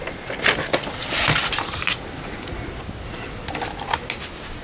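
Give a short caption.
Paper rustling and crackling in several sharp bursts as a large folded poster and a paper record inner sleeve are handled.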